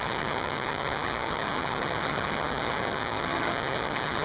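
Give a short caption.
River water rushing steadily over a shallow riffle, an even, unbroken hiss of moving current.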